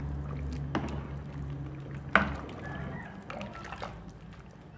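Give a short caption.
A metal spoon stirring noodles in a metal pot of water, sloshing, with three sharp clanks of the spoon against the pot. A rooster crows in the background.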